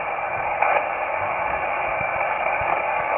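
Steady hiss of HF single-sideband band noise from a Kenwood TS-480 transceiver tuned to 8.825 MHz USB, with no transmission on the channel, and a brief swell about half a second in.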